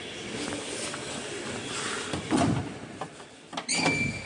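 A 1980 Ford Escort's bonnet being unlatched and lifted open: rustling handling noise, a dull thump about halfway through, then a sharp click and a clunk near the end.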